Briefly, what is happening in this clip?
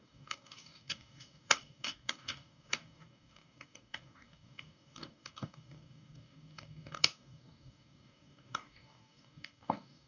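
Irregular sharp plastic clicks and taps as the battery cover of a toy RC monster truck is fitted over the battery pack and pressed into place on the chassis.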